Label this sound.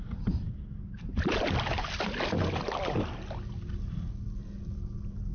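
fish splashing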